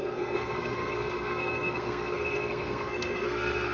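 HOWORK SM-1510 electric stand mixer running, its motor humming steadily as the wire whip beats a mixture in the stainless steel bowl. A higher whine joins the hum about three and a half seconds in.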